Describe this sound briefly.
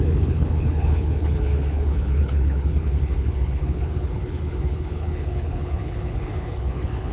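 Cessna 208's Pratt & Whitney PT6A turboprop engine and propeller, heard from inside the cabin as a loud, steady low rumble.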